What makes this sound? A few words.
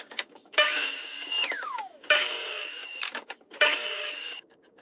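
power tools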